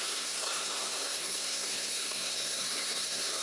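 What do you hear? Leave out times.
Large vertical band saw running steadily while a log is fed through its blade and sawn lengthwise.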